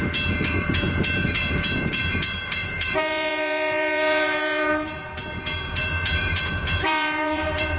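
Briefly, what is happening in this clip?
Diesel freight locomotive's fouled air horn sounding a series of blasts, mostly long with a short one between. In places the chord buzzes and sputters instead of holding a clean tone.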